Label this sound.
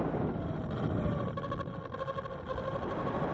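wind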